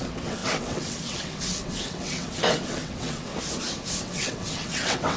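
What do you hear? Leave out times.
Hands rubbing and kneading the bare skin of a thigh in a massage: a run of soft swishes, one after another.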